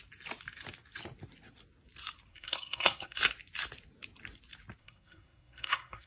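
Red fox chewing and crunching on food held in a person's hand: irregular crisp bites with short pauses between them.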